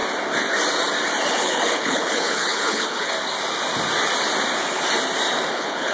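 Steady, even wash of noise from 4x4 short-course RC trucks racing on a clay track, with no single car or event standing out.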